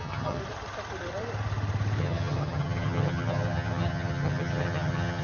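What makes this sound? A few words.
motorcycle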